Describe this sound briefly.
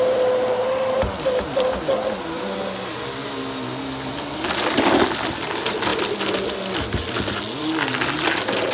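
Bagless upright vacuum cleaner running over carpet, its motor pitch dipping and rising as it is pushed back and forth. It gives several bursts of rustling and rattling as shredded tissue paper is sucked up into the clear bin.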